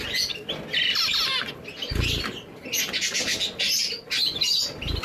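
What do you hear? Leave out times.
A group of zebra finches calling, many short nasal beeps and chatter overlapping, with occasional bursts of wing fluttering as they bathe in shallow water dishes.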